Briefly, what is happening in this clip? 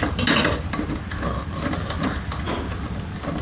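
Metal clinks and clatter from a screwdriver, screws and a galvanized steel bracket being unscrewed and handled at the back of a refrigerator's compressor compartment. A few sharp clinks are scattered through.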